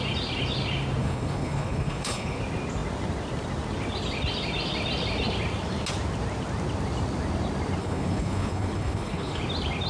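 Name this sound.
bird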